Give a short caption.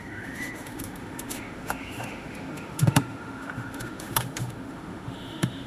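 Scattered clicks, knocks and rattles of a refrigerator's plastic evaporator duct cover being handled and pressed into place, over a low steady hum.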